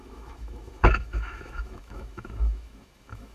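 Wind buffeting a body-worn action camera, with footsteps through dry brush and gravel and a sharp knock about half a second in.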